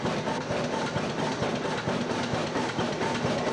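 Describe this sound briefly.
Vintage stationary engine running with a rapid, even, rhythmic clatter.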